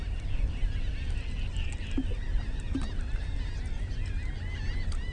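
A flock of birds calling repeatedly in short wavy calls, over a steady low wind rumble on the microphone, with a few faint clicks.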